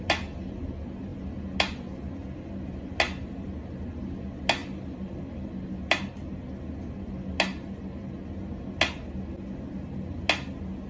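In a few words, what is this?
metronome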